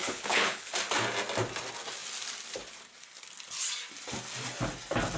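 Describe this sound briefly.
Clear plastic bag wrapped around a band saw crinkling and rustling as it is handled and pulled about, along with polystyrene foam packaging being moved.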